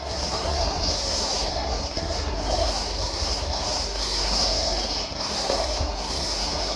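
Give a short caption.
C151B metro train running, heard inside the passenger car: a steady rumble of wheels and running gear on the track.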